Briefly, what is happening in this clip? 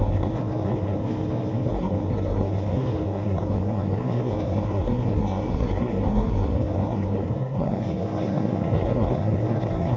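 Semi truck's diesel engine and road noise heard from inside the cab at highway speed, a steady drone.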